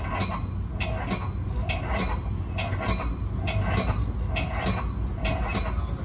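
Deep rumble of a train, with a bell clanging steadily about twice a second.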